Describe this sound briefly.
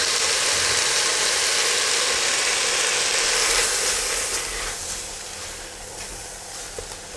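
Chunks of carrot, onion and celeriac sizzling in olive oil in a hot cocotte as flour is stirred in over them. The sizzle is loud and steady.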